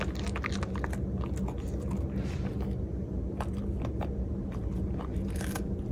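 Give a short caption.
A dog crunching and chewing pieces of raw red bell pepper.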